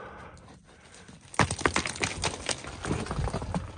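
Boots and gloved hands scrambling on loose, shattered rock scree: stones crunching, clinking and knocking against each other underfoot, a soft scraping at first and a dense clatter of steps from about one and a half seconds in.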